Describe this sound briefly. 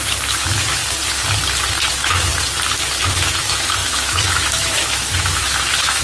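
Mutton seekh kebabs frying in hot oil in a pan, with steady sizzling and crackling.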